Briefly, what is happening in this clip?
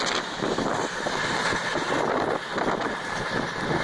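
LHB passenger coach of an Indian Railways express running at speed, heard from an open window: a steady rush of wheel and rail noise, full of sharp clicks and clatter, with wind on the microphone.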